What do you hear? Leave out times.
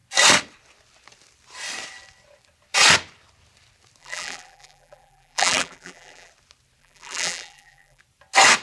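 A person breathing heavily close to the microphone.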